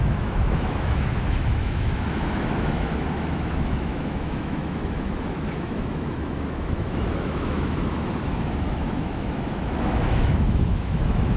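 Ocean surf washing on a beach under heavy wind rumble on the microphone; a wave breaks louder about nine and a half seconds in.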